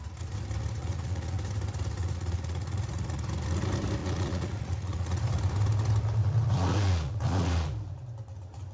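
Dragster's V8 running at a rough, steady idle with open exhaust headers. It is blipped lightly about three and a half seconds in, then given two quick, loud revs close together near the end, each rising and falling.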